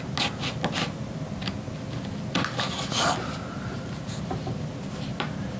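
Hobby knife with a No. 11 blade making small stop cuts in a basswood carving: faint, scattered clicks and short scratches of the blade in the wood, with one sharper click about two seconds in.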